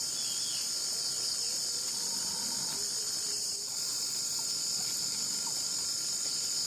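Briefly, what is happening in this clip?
Steady high-pitched insect chorus.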